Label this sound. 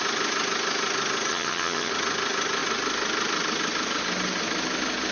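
diesel train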